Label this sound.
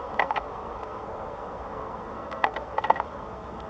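camera handling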